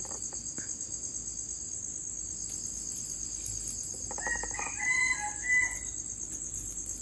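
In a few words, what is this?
rooster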